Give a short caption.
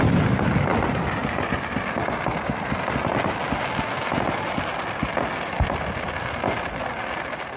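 Aerial fireworks going off close overhead: a dense, continuous crackling of many small pops.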